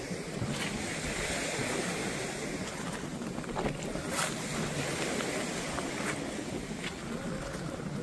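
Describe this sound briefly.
Wind buffeting the microphone over the wash of small waves on a shore, with a few scattered crunches and clicks of footsteps on beach pebbles.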